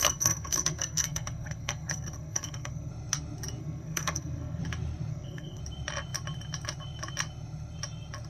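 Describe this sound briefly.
Glass apparatus clicking and clinking in light, sharp ticks as a bump trap and 250 ml round flask are turned by hand in a bench burner flame.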